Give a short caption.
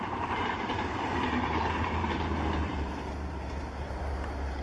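WAP-7 electric locomotive and Double Decker Express coaches approaching and passing at speed: a rising rumble.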